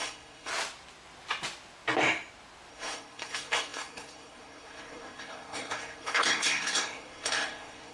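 Light metallic clinks, knocks and rattles as the steel blade and metal fittings of a wood bandsaw are handled during blade removal. There is one louder knock about two seconds in, and denser clinking with brief metallic ringing in the second half.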